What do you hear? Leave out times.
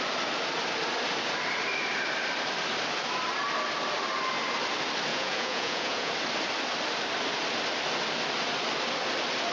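Water pouring steadily from an overhead splash-pad fountain close by: a loud, even rushing, with faint voices in the background.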